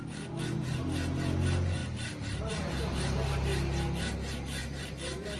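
Hand saw cutting wood in quick, even strokes, about four a second, over a steady low hum.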